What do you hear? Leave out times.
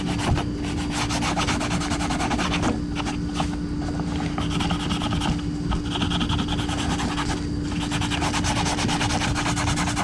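Quick, steady rubbing strokes on a leather knife sheath as paint is worked into the leather and its stitching.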